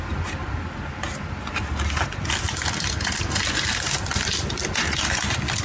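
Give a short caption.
Trading-card pack wrapper being torn open and crinkled by hand.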